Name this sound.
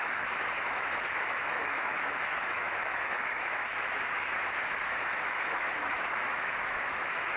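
audience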